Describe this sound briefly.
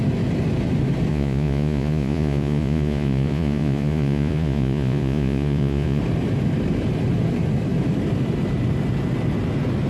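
Steady cabin noise of a turbine helicopter in flight: a dense, unbroken low rumble of rotor and engine, with a faint thin whine above it.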